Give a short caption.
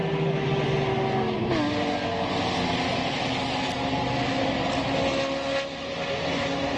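Two drift cars sliding in tandem: their engines revving up and down over and over with the throttle, over continuous squeal from the spinning rear tyres.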